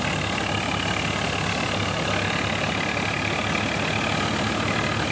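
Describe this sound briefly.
Tractor engine running under load while driving a straw reaper through its shaft, the reaper's cutter, drum and straw blower working with it: a steady, loud mechanical drone with a steady whine over it.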